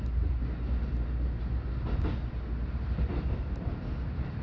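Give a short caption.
JR Joban Line commuter train running, heard from inside the carriage: a steady low rumble with scattered clicks of the wheels over the rail joints.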